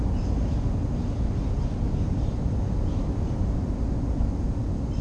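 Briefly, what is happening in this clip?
Outdoor wind rumbling on the microphone, a steady low buffeting, with a few faint high chirps.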